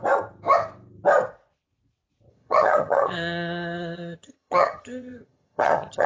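Pet dogs barking: four quick barks in a row, a longer held call in the middle, then two more barks.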